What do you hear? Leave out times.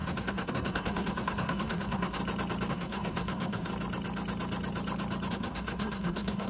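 Model live-steam engine running steadily, with a fast, even chuffing and clatter over a constant hiss as it drives belts and a line shaft.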